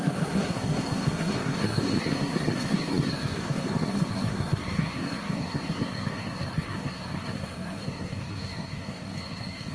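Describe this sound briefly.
Passenger train rolling past on the rails.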